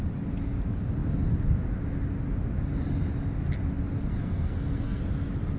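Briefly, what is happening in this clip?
Boat motor running steadily with a low rumble and a constant hum. A few sharp clicks and knocks sound over it.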